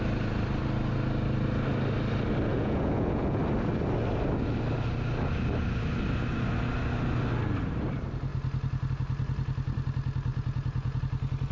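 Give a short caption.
Motorcycle engine heard from the rider's seat.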